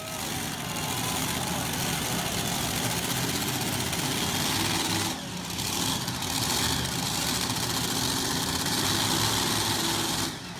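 Heavy engine of a pulling tractor running steadily at idle, with two brief drops in level, about five and a half seconds in and near the end.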